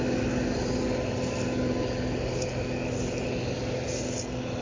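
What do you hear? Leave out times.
Combine harvester running while it cuts standing corn.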